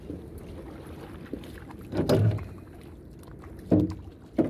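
Short splashes in shallow river water and knocks against a small boat's hull as people step out and wade beside it, three separate bursts, the loudest with a sharp knock about four seconds in.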